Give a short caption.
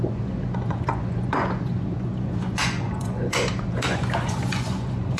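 Tableware clinking and clattering during a meal.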